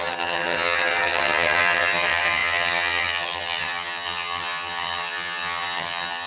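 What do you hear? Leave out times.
Cordless stick vacuum cleaner running steadily with a constant hum as it sucks cat hair off a foam floor mat.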